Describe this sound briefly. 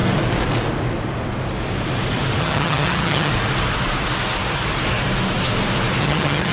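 Explosive demolition of a high-rise apartment block.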